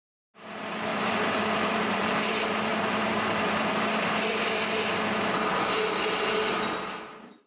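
Milling machine spindle running and drilling a 2 mm hole in a metal workpiece: a steady machine hum with a dense grinding hiss over it, starting suddenly about half a second in and fading out near the end.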